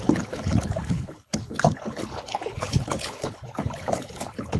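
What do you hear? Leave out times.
Kayak paddling: the paddle blades dipping and splashing in the water in an irregular rhythm of strokes.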